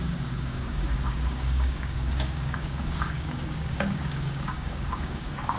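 Chicken curry in coconut milk simmering in an aluminium pot on a gas burner, being reheated: scattered soft pops and clicks of bubbling and a ladle stirring, over a low steady rumble.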